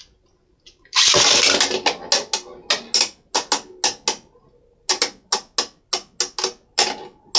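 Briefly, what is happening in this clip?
Beyblade Burst spinning tops clattering in a plastic Hasbro Battle Tower stadium.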